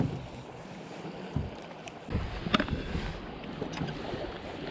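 Wind buffeting the microphone and small waves lapping against a bass boat's hull, with a few low thumps and one sharp click about two and a half seconds in.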